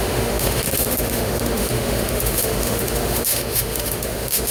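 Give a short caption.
Eating sounds at a tabletop pork barbecue.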